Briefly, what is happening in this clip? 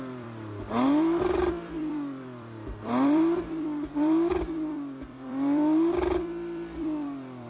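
2020 Toyota Avalon TRD's 3.5-litre V6 revved hard at a standstill through its cat-back exhaust, in about seven blips that climb and fall back, settling briefly toward idle before the last two. The exhaust note is throaty.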